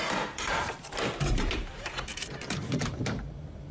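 Door locks and latch being worked from inside: a quick run of sharp clicks, knocks and rattles for about three seconds as the door is unlocked and opened, then quieter.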